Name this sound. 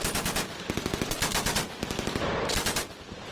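automatic rifle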